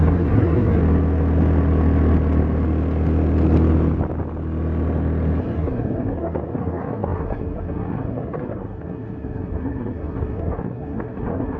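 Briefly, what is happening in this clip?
ATV engine running steadily on a dirt road ride, with wind on the microphone.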